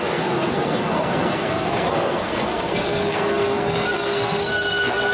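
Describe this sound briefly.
A tram running round a tight turning loop, its wheels squealing on the curve in several on-and-off high tones over the steady rumble of wheels on rail.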